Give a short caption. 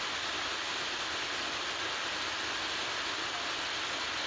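Steady rush of falling water from a waterfall.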